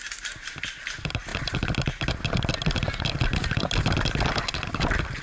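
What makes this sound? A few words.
airsoft gunfire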